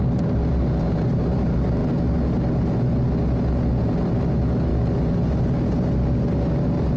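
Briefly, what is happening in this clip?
Bombardier Dash 8-Q400's Pratt & Whitney PW150A turboprop and six-bladed propeller running steadily while the aircraft taxis, heard inside the cabin next to the engine. It makes a constant drone with several steady humming tones and no rise in power.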